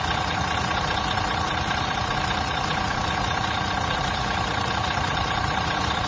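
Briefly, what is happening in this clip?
Van Hool T915 Atlino coach's rear-mounted diesel engine idling steadily, heard up close at the open engine bay, with a steady high whine over the low rumble.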